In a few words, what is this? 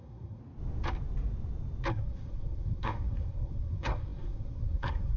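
clock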